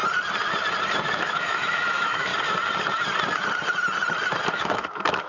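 Remote-control toy truck's electric motor and gears whining at a steady high pitch as it drives, over the rattle of its wheels on the ground. Two sharp knocks come near the end, and the motor then cuts off.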